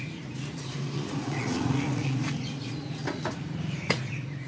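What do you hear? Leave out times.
Outdoor market background.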